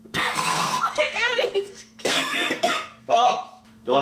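A person's voice making sounds without words, in three bursts, the first opening with a harsh cough.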